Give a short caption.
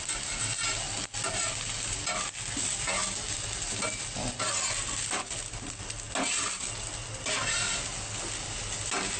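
Eggplants grilling over a wood fire: a steady sizzling hiss with frequent irregular crackles and pops.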